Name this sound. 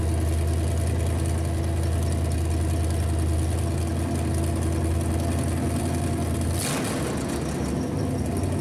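car engine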